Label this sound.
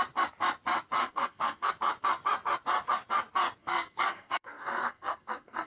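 chicken, cat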